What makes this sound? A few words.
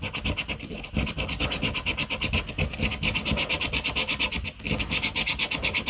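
coin scratching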